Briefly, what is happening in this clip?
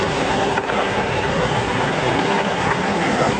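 Car engine and road noise heard from inside a moving car, loud and steady.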